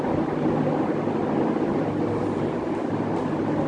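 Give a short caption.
A steady mechanical hum with several held tones, like a motor or fan running continuously.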